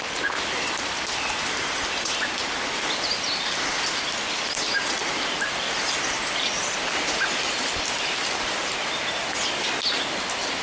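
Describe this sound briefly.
Outdoor village ambience: a steady hiss with scattered sharp ticks.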